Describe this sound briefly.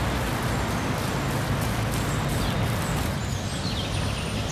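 Steady outdoor ambient noise, an even wash with no single clear source.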